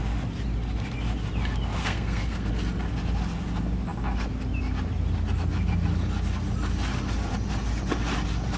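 Blue shop towel rubbing and scrubbing oily grime off the engine block at the oil cooler line port, a run of rustling wipes over a steady low hum.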